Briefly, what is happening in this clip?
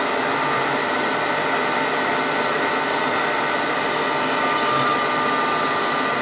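General Gorilla CNC router carving a pattern into a wooden board: the spindle runs with a steady high whine over a continuous rushing noise as the bit cuts.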